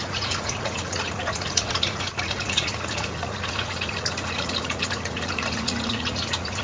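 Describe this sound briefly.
Water trickling and dripping into a koi pond, with many small splashes over a steady low hum.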